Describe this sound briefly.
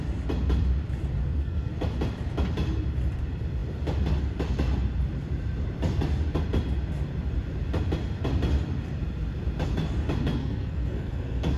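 Long freight train of open box wagons passing close by: a loud, steady rumble with frequent clicks and clanks of wheels clattering over the rails.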